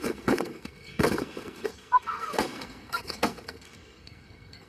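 A cardboard box being stomped and crushed underfoot: a run of about six sharp thuds and crunches over the first three and a half seconds, the loudest a little over a second in.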